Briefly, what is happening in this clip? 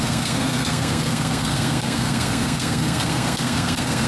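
A John Deere combine harvester working through a cereal field.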